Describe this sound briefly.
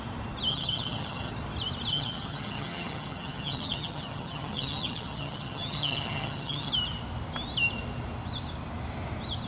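Several songbirds chirping and singing from the trees: quick runs of short high notes throughout.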